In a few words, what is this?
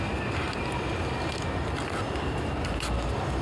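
ambient noise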